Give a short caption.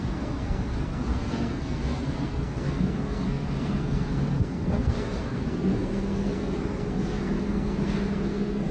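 Canal cruise boat's engine running steadily with a low hum.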